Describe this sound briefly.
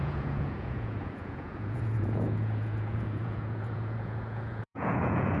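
Outdoor road traffic: a steady low engine hum over a rushing noise.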